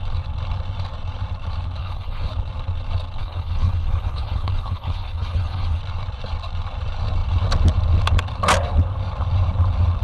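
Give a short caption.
Mountain bike ridden over a rough forest trail: a steady, loud wind rumble on the microphone, with the bike rattling and a couple of sharp knocks over bumps.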